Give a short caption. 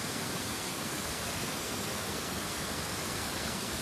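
Waterfall pouring over rock ledges into a pool close by: a steady, even rush of falling water that does not let up.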